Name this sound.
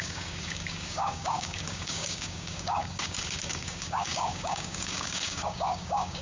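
animal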